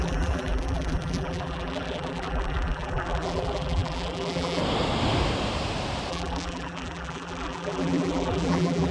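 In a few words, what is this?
surf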